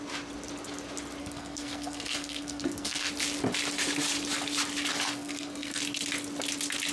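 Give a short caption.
Orange Fanta foaming with Mentos spurts and splashes out of a shaken plastic soda bottle onto a table.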